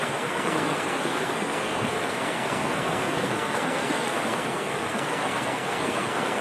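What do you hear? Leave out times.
River water rushing over rocks: a steady, even roar of flowing water.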